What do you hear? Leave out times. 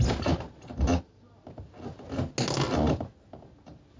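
Push-ups on a wooden floor.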